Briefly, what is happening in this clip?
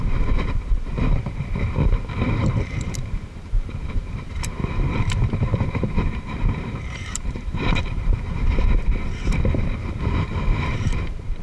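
Wind and handling noise rumbling on a body-worn action camera's microphone during a via ferrata climb. A few sharp clicks of carabiners and climbing gear on the steel cable cut through it.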